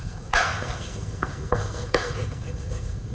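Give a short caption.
Chalk tapping and scraping on a blackboard as a matrix of numbers and symbols is written.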